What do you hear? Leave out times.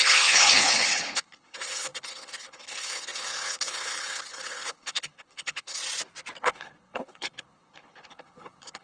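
Angle grinder grinding the rusty steel of an old woodworking tool, a steady hiss of abrasive on metal over the motor's whine.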